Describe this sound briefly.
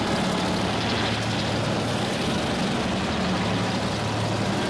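Diesel freight locomotives passing close by, their engines rumbling.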